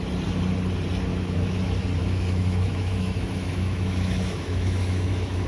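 Outboard motor running steadily as a small boat cruises under way, a constant low hum, with water rushing along the hull and wind on the microphone.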